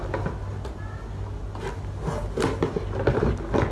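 Hand rummaging inside a cardboard box: rustling with several short knocks and taps of items being moved.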